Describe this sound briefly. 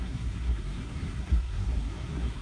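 Steady low rumble inside the cabin of a Boeing 757-200 taxiing, its engines at low power and its wheels rolling over the taxiway, with a faint steady hum and a few light bumps late on.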